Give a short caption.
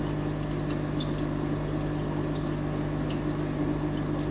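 Aquarium water trickling and bubbling, with many small drips and pops over a steady low electric hum.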